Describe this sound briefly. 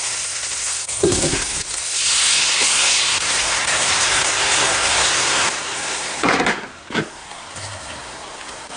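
A run of cooking sounds.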